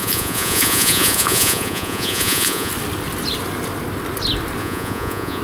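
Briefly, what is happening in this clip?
Pea plants rustling and pods snapping off as they are picked by hand, with a few sharp clicks. Short falling bird chirps come and go in the background.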